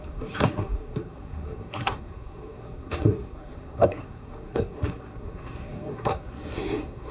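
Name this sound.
slime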